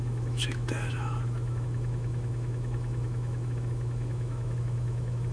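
A faint whispering voice in the background, with two brief hisses about half a second in, over a steady low hum.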